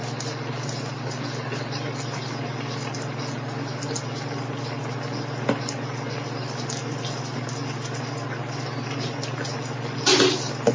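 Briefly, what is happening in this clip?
Creamy evaporated-milk chicken sauce simmering in a pan, its bubbles popping with small scattered ticks over a steady low hum.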